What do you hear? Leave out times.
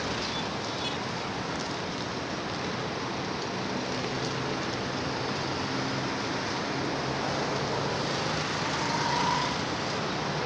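Steady outdoor background noise, an even rushing hiss and rumble.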